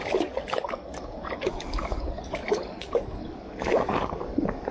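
Splashing and sloshing in shallow stream water as a hand reaches in to grab a hooked smallmouth bass at the surface, with a louder splash about four seconds in.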